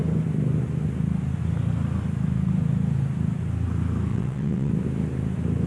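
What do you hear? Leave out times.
Mother cat purring steadily, a continuous low rumble, while her newborn kitten nurses.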